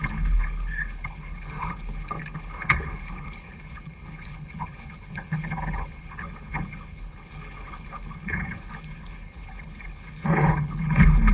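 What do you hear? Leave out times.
Water rushing and slapping against a small sailing dinghy's hull as it sails through choppy water, in uneven surges.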